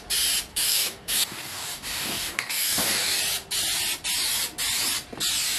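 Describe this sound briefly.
Aerosol can of white spray paint hissing in a long run of short passes, the spray cutting off briefly again and again between strokes as fresh paint goes onto primed plastic parts.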